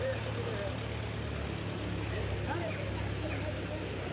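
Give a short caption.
Busy street ambience: the low steady hum of car engines creeping along in traffic close by, with passers-by talking.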